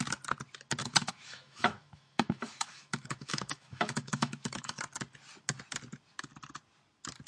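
Computer keyboard typing: irregular runs of quick key clicks as text is entered.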